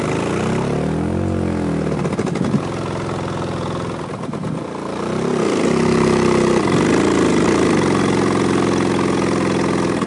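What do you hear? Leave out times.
Obsidian Audio 18-inch v2 subwoofer playing low test tones.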